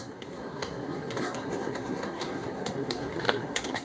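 Plastic candy pouch being pulled open and handled, its wrapper crinkling in a run of irregular sharp crackles.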